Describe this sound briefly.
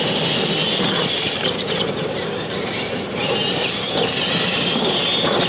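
Radio-controlled monster trucks racing on dirt: a high whine from their electric motors and gears rising and falling with the throttle, with several sharp thumps as they land off the jumps.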